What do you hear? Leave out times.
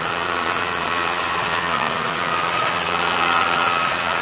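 Kubota M5140 tractor's diesel engine running steadily while working a loaded box blade across dirt, its note dipping and recovering a couple of times as the load changes.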